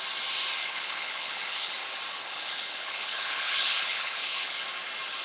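Airbus A320's jet engines running at idle as the airliner taxis: a steady hiss that swells gently now and then.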